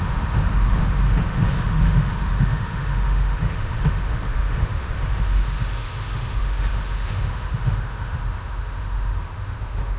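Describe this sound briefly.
Low, steady diesel railway rumble that fades gradually as a diesel multiple unit pulls away down the line.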